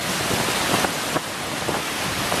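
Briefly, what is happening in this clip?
River rapids rushing and foaming, with wind buffeting the microphone and a few light clicks.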